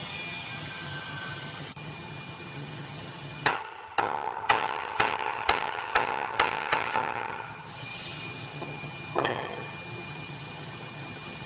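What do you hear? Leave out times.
Hammer blows knocking a timber brace into its joint on a wooden wall post.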